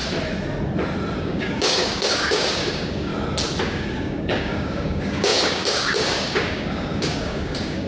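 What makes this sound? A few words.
thumps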